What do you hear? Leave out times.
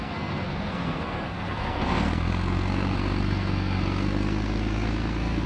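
M113 tracked armoured personnel carrier driving, its diesel engine running steadily under load.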